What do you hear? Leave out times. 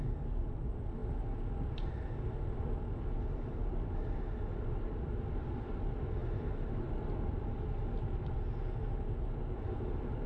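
Bicycle ride recorded on a handlebar- or body-mounted action camera.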